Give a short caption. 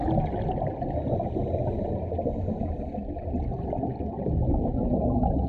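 Scuba regulator exhaust bubbles bubbling and gurgling past an underwater camera.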